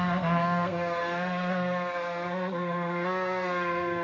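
Dirt bike engine held at steady high revs under load as the bike climbs a steep slope, the pitch wavering only slightly.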